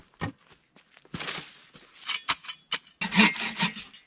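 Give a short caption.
Hand tools working wood.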